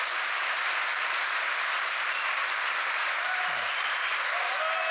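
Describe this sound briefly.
Large audience applauding steadily after a talk.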